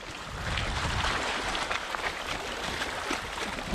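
Small waves splashing and lapping against shoreline rocks, with wind rumbling on the microphone.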